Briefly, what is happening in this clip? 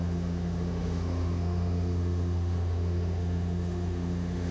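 Dixie Chopper Classic 3372 zero-turn mower's 33-horsepower Generac engine running steadily while mowing, with the 72-inch deck's blades engaged. It is a steady, even hum at a constant pitch.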